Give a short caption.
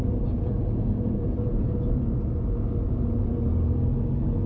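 Cessna Corvalis TTx's turbocharged six-cylinder Continental piston engine running at low taxi power, a steady drone heard from inside the cabin.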